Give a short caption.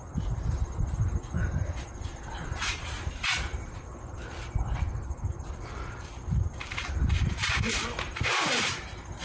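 Thumps and shuffling of people moving and landing on a trampoline mat.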